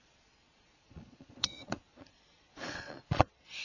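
ThermaClear acne treatment device giving one short, high-pitched beep about one and a half seconds in, as its button is pushed and it fires a heat pulse into the skin. A sharp click, the loudest sound, follows near the end.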